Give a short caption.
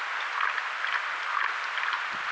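Javelina (collared peccary) chewing and crunching food at a feed bowl: many small irregular crunches over a steady hiss.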